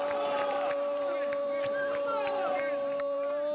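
Football TV commentator's long, held goal shout, a sustained 'goool' on one unwavering pitch, loud over faint crowd and player shouts, breaking into speech right at the end.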